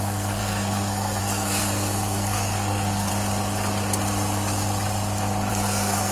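Small minced-meat kebabs sizzling on a charcoal grill, a steady hiss over a low hum, with one faint click about four seconds in.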